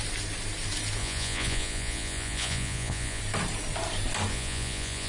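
Hot cooking oil sizzling in a pan as fried chili pakoras are lifted out with a slotted metal spoon, over a steady low hum. Several short, light clicks and knocks sound along the way.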